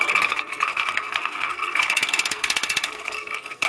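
Arc welding on the Mini's boot steel panels, a steady dense crackle. It cuts off with a sharp click near the end.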